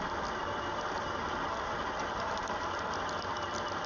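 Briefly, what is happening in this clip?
Traxxas TRX-4 RC crawler truck driving through snow, heard from a camera riding on it: the steady whine of its electric motor and gears, with the chassis rattling and many small clicks and knocks.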